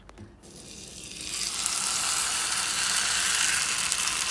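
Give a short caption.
Thick beef steak sizzling as it sears over high heat.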